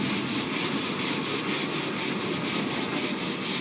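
Mount Washington Cog Railway steam locomotive running as it pushes its passenger coach: a steady, loud hissing rush with a fast, even rhythm.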